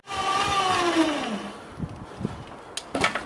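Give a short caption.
Bicycle on training rollers: the roller drums and tyres whir, rising in pitch as the rider spins up, holding steady at speed.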